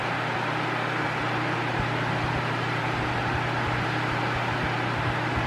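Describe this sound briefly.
Mondial 40 cm 140 W pedestal fan running at top speed: a steady rush of air over a low motor hum.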